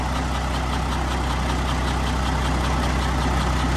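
Isuzu 6WF1 inline-six diesel engine idling steadily on a test stand, a little louder toward the end.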